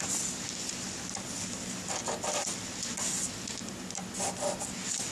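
Plastic strip compass drawing an arc on paper: faint scratches of the marking tip on the paper with scattered light plastic clicks and taps as the compass is turned and repositioned.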